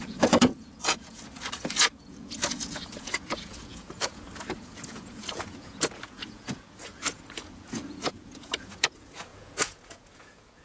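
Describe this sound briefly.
Metal shovel blade stabbing and scraping into turf and stony soil, cutting away the top layer of grass sod: irregular sharp clinks and scrapes as the blade strikes grit and stones.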